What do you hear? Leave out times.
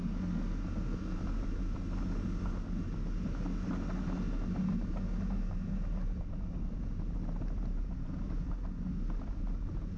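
ATV engine running steadily under way on a gravel trail, with wind noise on the microphone.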